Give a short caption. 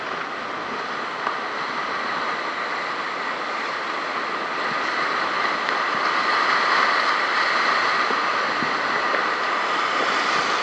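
Ocean surf breaking and washing over a rocky lava shoreline, a steady rushing that swells a little and eases, with wind on the microphone.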